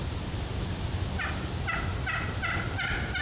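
A run of six turkey yelps, about three a second, each louder than the last.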